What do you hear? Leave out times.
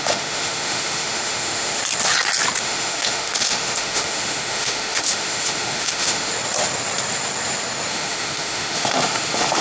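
The tough outer sheath of a freshly cut bamboo shoot being torn and stripped off by hand. It comes in irregular crackly rips, often two or three close together, with pauses between.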